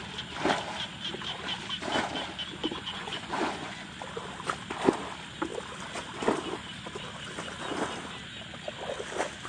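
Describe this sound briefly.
Water splashing in irregular bursts as a plastic bucket scoops and throws water out of a shallow muddy ditch.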